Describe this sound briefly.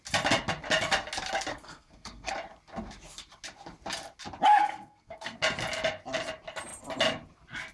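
Small white terrier barking repeatedly in short, excited bursts while attacking an empty plastic hamster ball.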